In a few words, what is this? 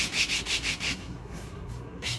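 hand rubbing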